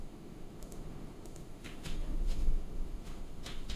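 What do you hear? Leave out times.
Typing on a computer keyboard with clicks.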